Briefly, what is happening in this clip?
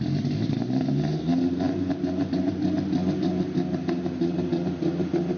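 Nissan SR20DET turbocharged four-cylinder running in a BMW E30.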